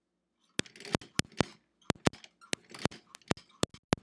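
Sewing machine stitching slowly, each stitch a sharp click. The clicks start about a second in, irregular at first, and quicken to several a second near the end.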